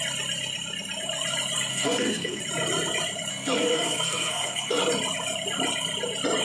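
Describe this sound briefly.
Old tractor-based backhoe loader's engine running steadily while its hydraulic arm works the bucket.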